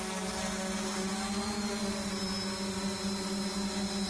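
Quadcopter drone's motors and propellers running in a hover: a steady pitched hum with a thin high whine above it, the pitch wavering slightly about two seconds in.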